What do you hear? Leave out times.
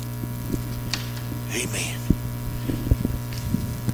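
Steady electrical mains hum through the church's microphone and sound system.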